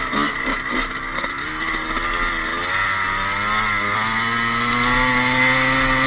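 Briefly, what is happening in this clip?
Dirt bike engine heard from the rider's helmet under wind rush.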